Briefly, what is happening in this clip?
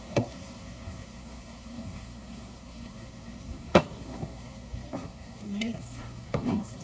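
Ground beef cooking in a large pot, stirred with a wooden spoon: a low steady sizzle over a constant low hum, with occasional sharp clicks and knocks of the utensils against the pot.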